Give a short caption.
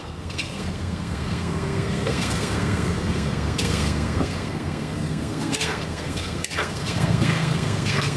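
A metal spatula scrapes and stirs goat-meat fried rice in a huge pot, with sharp clinks of metal on metal.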